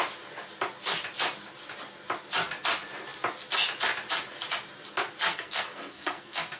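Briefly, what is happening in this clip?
Kitchen knife chopping spring onions on a plastic cutting board.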